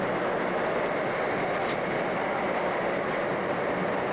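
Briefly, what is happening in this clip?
R-32 subway train running through a tunnel, heard from inside the front car: a steady loud rumble of wheels on rails, with a few faint clicks.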